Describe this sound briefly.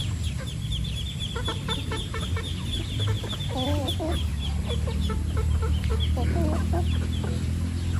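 Flock of free-range chickens clucking as they feed, with short scattered calls over a continuous rapid high ticking chirr.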